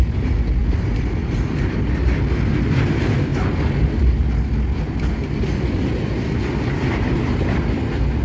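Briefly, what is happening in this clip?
Loaded container flatcars rolling past close by: a steady low rumble of steel wheels on the rails, with occasional clacks over the rail joints.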